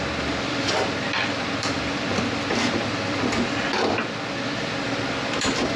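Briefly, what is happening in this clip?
Irregular metal clinks and knocks of steel transmission parts being handled as the case of a Honda BOYA automatic transmission is worked loose and lifted off.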